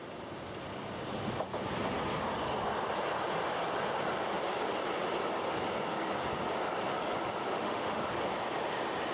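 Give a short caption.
Freight train of loaded double-deck car-transporter wagons rolling past: a steady rumble with wheel clatter over the rail joints.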